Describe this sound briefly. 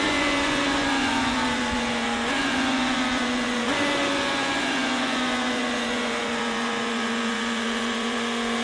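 BMW S1000R inline-four engine through an Akrapovic exhaust, heard from the rider's seat while riding at part throttle. The engine pitch climbs slowly under acceleration and sinks while slowing, with several sudden steps in pitch as gears change.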